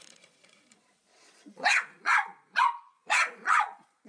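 A dog barking in a quick series of about six sharp barks, starting about one and a half seconds in, after a couple of seconds of faint scratchy rustling.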